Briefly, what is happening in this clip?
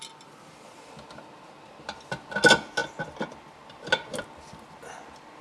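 Scattered metallic clicks and clanks of hand tools on engine fasteners.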